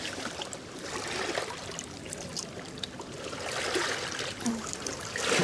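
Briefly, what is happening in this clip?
Small waves of the Hudson River lapping on a stony shore.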